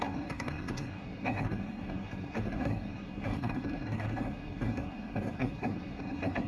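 Old 20 MB SCSI hard drive in a Macintosh SE FDHD seeking while reading data: a quick scatter of sharp clicks about half a second in, then clusters of clicking and soft thudding head chatter every half second or so, over a steady low hum.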